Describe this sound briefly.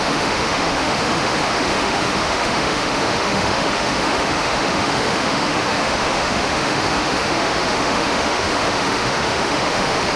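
Steady, unchanging rushing of running water.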